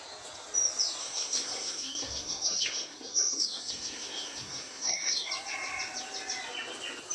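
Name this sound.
bird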